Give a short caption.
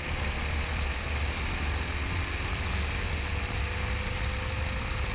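Racing kart engine running at speed, its pitch rising and falling repeatedly as it accelerates and slows, under a heavy steady low rumble.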